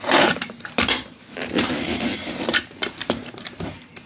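Plastic parts of a Transformers Cyberverse Optimus Prime action figure being handled, folded and pushed into their tabs: a few sharp clicks with short scraping and rustling between them.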